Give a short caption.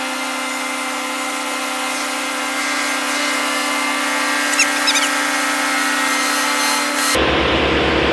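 Brush chipper and a compact loader's engine running together.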